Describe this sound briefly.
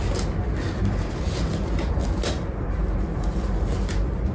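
Disposable examination gloves being pulled onto the hands.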